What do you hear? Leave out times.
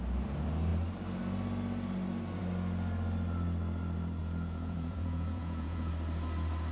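GWR Hitachi Class 800 IET train running past along the platform track with steady engine and wheel noise.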